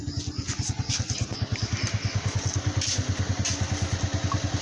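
Motorcycle engine idling steadily, an even rapid beat of about a dozen pulses a second, with a few light clicks over it.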